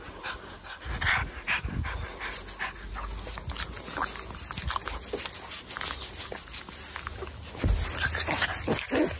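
Boston Terrier panting and breathing faintly while being scratched, with a single thump about eight seconds in as the dog twists around.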